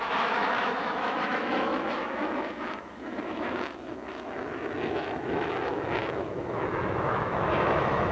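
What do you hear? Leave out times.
Sukhoi Su-37 fighter jet's twin engines heard from the ground as it maneuvers overhead.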